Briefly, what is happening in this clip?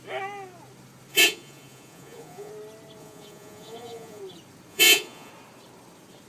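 Four short car-horn toots, the loudest sounds, with a Siberian husky howling along between them.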